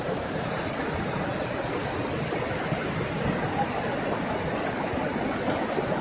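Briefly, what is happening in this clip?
Stream water rushing steadily over a rocky cascade, an even hiss and roar without a break.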